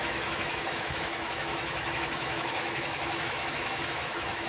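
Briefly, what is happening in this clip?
Steady mechanical hum with one constant tone, like a motor running. A few light knocks come through it from the aluminium window frame being handled.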